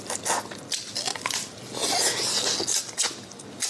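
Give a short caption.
Biting and crunching on a fried monkfish bone, with chewing and scattered sharp cracks close to the microphone.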